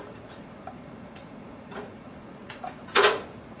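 Thin sheet-metal motherboard I/O shield clicking against the rear opening of a steel PC case as it is pressed into place: a sharp click at the start, a few faint ticks, and a louder metallic clack about three seconds in.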